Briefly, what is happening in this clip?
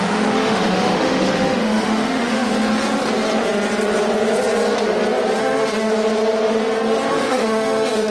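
Several IMSA sports-prototype and GT race cars running past at racing speed, their overlapping engine notes rising and falling as they brake and accelerate.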